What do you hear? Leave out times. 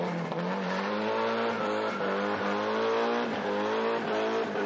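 Nissan 240SX's swapped SR20DET four-cylinder, on a straight 3-inch exhaust, held at high revs during a burnout, its revs rising and dipping again and again, with tyres squealing under the spin.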